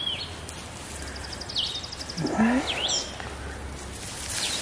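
Wild songbirds chirping in the background: a few short calls and one quick, rapid trill, over a low steady hum.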